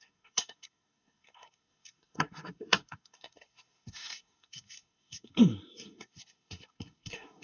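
Scissors snipping paper and then set down on the tabletop, followed by paper being handled: scattered small clicks, snips and rustles, with a louder knock about five and a half seconds in.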